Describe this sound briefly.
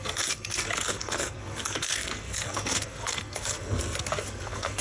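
A golden retriever chewing a hard dried chew held in a hand, with a steady run of crunching and crackling bites.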